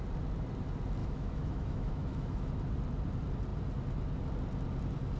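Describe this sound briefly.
Steady in-cab drone of a truck driving at highway speed: low engine and road rumble.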